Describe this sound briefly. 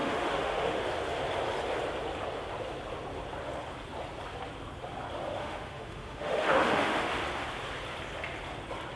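Water splashing in an indoor swimming pool, echoing off the hall.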